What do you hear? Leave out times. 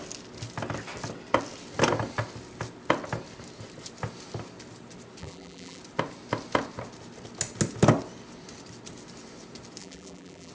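Gloved hands patting and shaping raw ground-meat meatloaf mixture in a meatloaf pan: irregular soft wet slaps with the odd tap of the pan.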